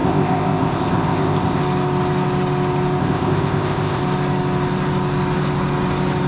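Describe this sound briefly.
1953 Detroit Diesel 3-71 two-stroke three-cylinder diesel running steadily, driving the sawmill.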